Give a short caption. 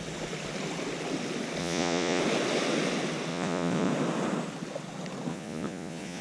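Small waves washing onto a sand-and-pebble beach.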